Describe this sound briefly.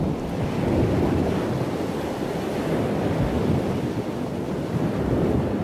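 Ocean surf.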